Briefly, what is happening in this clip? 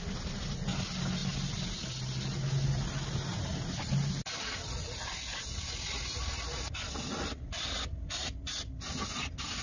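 A high-pressure spray hissing steadily.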